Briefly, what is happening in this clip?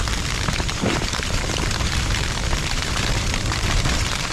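Rain drumming on the tent fly.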